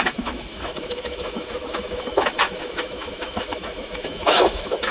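Small clicks, scrapes and knocks of hard 3D-printed PLA plastic as concrete-filled weight elements are handled and screwed into the lamp's base piece by hand, with a few louder knocks, the loudest about four and a half seconds in.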